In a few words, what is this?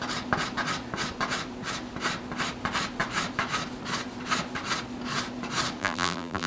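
card scraper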